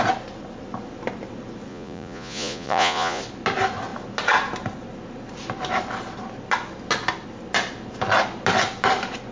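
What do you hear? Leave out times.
Irregular kitchen clatter: scattered clinks, knocks and scrapes of utensils and a disposable aluminum foil pan as diced potatoes are scraped in and mixed with chicken.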